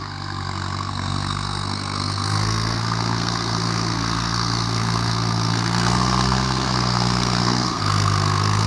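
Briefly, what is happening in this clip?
Kubota tractor's diesel engine with a modified loud exhaust pipe, working as the tractor pushes soil with its front blade.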